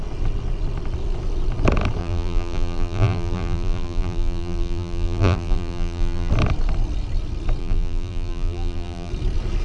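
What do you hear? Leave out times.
Riding noise from a bicycle: wind buffeting the microphone and tyres rumbling steadily on a paved path.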